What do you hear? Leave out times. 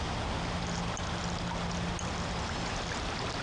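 Creek water running steadily under a low rumble, with small scattered clicks.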